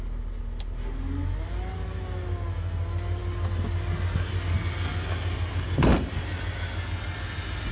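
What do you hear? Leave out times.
The truck's 8.1-litre Vortec V8 gasoline engine idling steadily.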